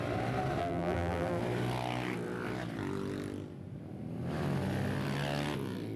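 Trail motorcycle engines revving hard under acceleration, the pitch climbing through the gears again and again. One dirt bike grows louder as it comes closer, is loudest about four and a half seconds in, then fades as it passes.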